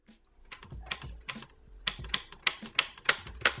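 Typewriter keys being struck, a run of sharp, uneven clacks about three a second.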